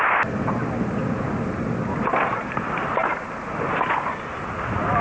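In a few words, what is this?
tennis ball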